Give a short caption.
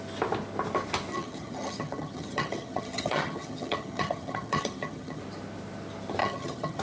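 Hard plastic washing machine door parts handled against the glass porthole: scattered small clicks and taps.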